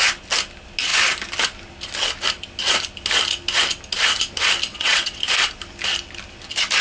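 A metal Y-peeler shaving a cabbage wedge into fine shreds, with rasping cutting strokes about two a second.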